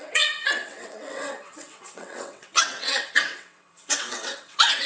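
A large white shepherd-type dog and a small puppy play-fighting, making a run of about six short, sharp barks and yips with growling between them.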